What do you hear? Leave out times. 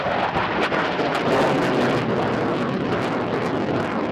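Lockheed Martin F-35A's single Pratt & Whitney F135 jet engine at full power with the afterburner lit: a loud crackling roar.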